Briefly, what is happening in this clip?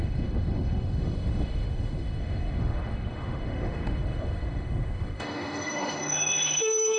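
Bernese Oberland Railway narrow-gauge train running: a steady rumble of wheels on rail with a thin, constant high whine.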